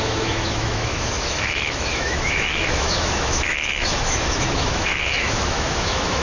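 A duck quacking four times, the calls about a second apart, over steady low outdoor ambience.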